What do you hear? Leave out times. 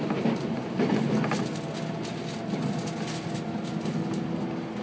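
A 185 series electric train heard from inside the carriage while running: a steady hum from the motors and gearing that rises slowly in pitch as the train gathers speed, over the rumble of wheels on the rails.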